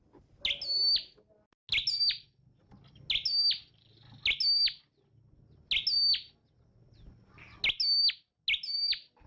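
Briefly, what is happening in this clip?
Common tailorbird calling.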